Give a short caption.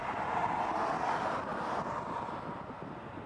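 Twin-engine jet airliner on its takeoff roll, engines at takeoff thrust.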